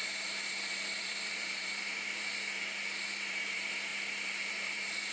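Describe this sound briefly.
Gas hob burner hissing steadily under a tin of rosin flux being warmed.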